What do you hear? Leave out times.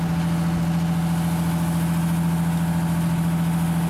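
Fire engine's engine running at a steady high speed to drive its water pump: a loud, unchanging low drone.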